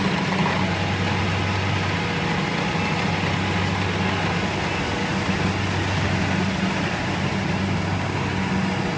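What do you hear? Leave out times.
Compact rice combine harvester running steadily while it harvests.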